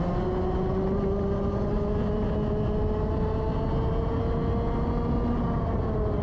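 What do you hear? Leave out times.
Two-stroke 125cc TaG kart engine, heard on board.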